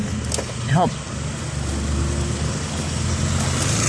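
Steady low engine and road noise of a moving car, heard from inside the cabin, growing a little louder toward the end.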